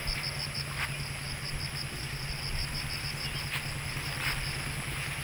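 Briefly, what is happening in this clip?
Insects trilling steadily: a fast pulsing high trill and a higher, thinner steady buzz.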